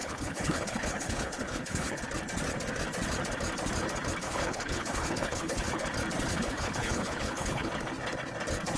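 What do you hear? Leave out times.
John Deere 1½ hp Type E hit-and-miss engine on battery and low-tension coil ignition, running with a steady, dense clatter of knocks and clicks as it is brought back up from a very slow crawl.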